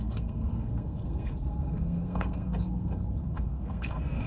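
A person chewing a mouthful of a glazed-donut fried chicken sandwich: quiet, soft, wet mouth sounds with a few faint clicks.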